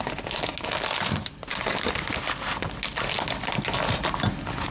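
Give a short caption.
Kitchen handling sounds: a pot, bowl and dishes knocking and clinking.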